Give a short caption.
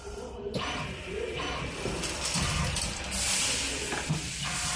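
Automatic washer and nut assembly machine running through its cycle.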